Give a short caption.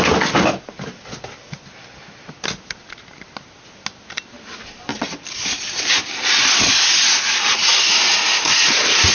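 Cardboard box and packing being handled by hand: cardboard flaps scraping and knocking, and plastic wrap crinkling, in irregular bursts.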